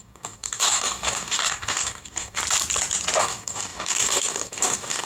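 Foil Pokémon card booster pack being torn open and crinkled by hand: a run of irregular crackly rustles, loudest about half a second in.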